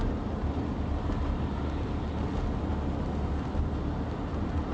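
Steady in-cabin road noise of a car driving on worn asphalt: a low tyre and engine rumble, with a short thump near the end.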